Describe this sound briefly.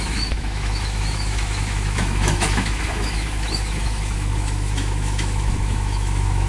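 Mahindra 585 DI tractor's four-cylinder diesel engine running steadily, with no revving.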